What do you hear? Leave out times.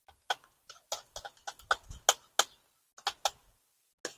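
A spoon scraping and tapping against a small plastic cup as Greek yogurt is scooped out into a foil pan.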